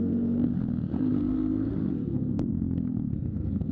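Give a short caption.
Pitster Pro LXR250f dirt bike's 250cc four-stroke single-cylinder engine heard close up while being ridden hard. The engine note climbs and drops over and over as the throttle is worked, with rough rattling and clatter over it.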